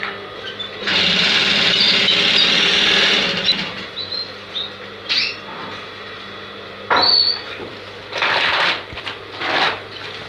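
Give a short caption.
Several canaries in a cage singing.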